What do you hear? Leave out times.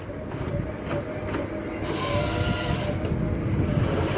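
Forest harvester with bogie tracks working under load: a steady whine from its engine and hydraulics, broken by repeated short bursts of the harvester head's chain saw cutting through the stem, and rattling and rumbling as the feed rollers pull the stem through the delimbing knives.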